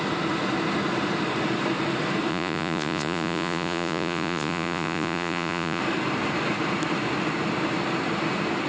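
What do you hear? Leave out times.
Steady jet engine and airflow noise inside the passenger cabin of a four-engine KLM Boeing 747 with General Electric turbofans, on approach to landing.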